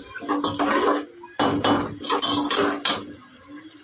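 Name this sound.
spoon and pot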